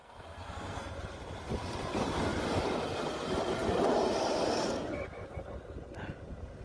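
Jeep Grand Cherokee powering up a steep muddy hill, engine revving hard and tyres spinning in the mud. It builds to its loudest about three and a half to four and a half seconds in, then eases off as the Jeep bogs down short of the top, mixed with wind noise on the microphone.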